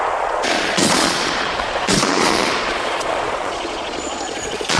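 Shotgun shots, three of them, about a second in, just after two seconds and near the end, each followed by a long rolling echo.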